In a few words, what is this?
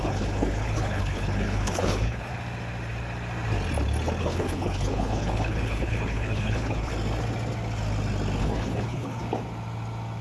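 bulldozer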